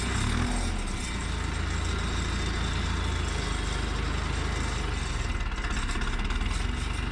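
Ursus 1014 tractor's turbocharged four-cylinder diesel engine (Martin Z 8002.12) running steadily as the tractor drives along, heard close to its exhaust stack.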